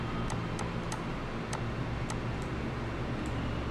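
About seven faint, sharp clicks spaced unevenly, from writing letters on a computer whiteboard, over a low steady room hum.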